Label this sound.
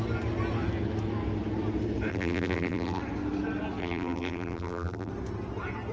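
race car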